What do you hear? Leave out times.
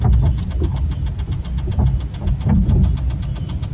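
Dolphin echolocation clicks heard through a small sailboat's fiberglass hull from inside the cabin.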